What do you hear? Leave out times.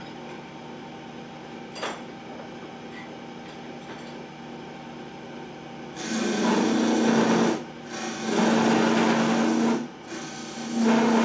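Electric wood lathe running steadily with a motor hum while the spinning wooden spindle is worked by hand, giving scratchy rasping bursts.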